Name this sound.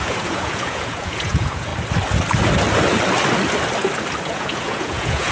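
waves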